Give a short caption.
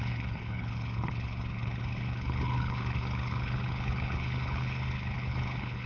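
Dune buggy engine running steadily at speed across sand, its even drone mixed with wind rushing past the open frame.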